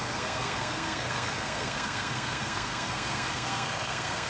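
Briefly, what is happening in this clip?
Steady mechanical hum of a running engine, even and unchanging.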